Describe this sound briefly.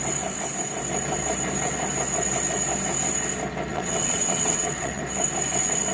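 Metal-turning lathe running steadily while the tool takes a light finishing cut across the tapered tread of a cast locomotive wheel: an even hiss with a steady high whine.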